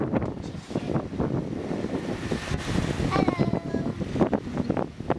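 Wind buffeting the microphone over the rush of sea water past a sailboat under way, steady throughout. A brief voice-like sound breaks in about three and a half seconds in.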